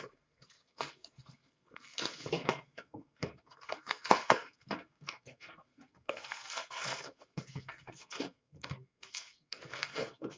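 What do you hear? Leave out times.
Plastic shrink-wrap crinkling and tearing, with cardboard rustling, as a sealed hobby box of trading cards is unwrapped and its lid opened. It comes in irregular bursts with short pauses between them.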